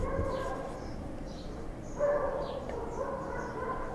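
Marker pen squeaking faintly on a whiteboard while handwriting, a thin held squeal broken into several short strokes, with light scratches between them.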